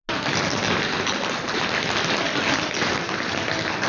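Many tap shoes striking a wooden studio floor at once, out of step with one another, in a dense, continuous clatter of taps.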